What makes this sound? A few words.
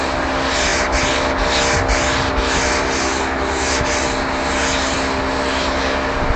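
hand sanding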